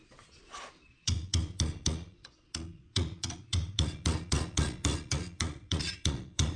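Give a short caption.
Hammer tapping a small cold chisel against metal to knock parts out of aluminium heatsinks.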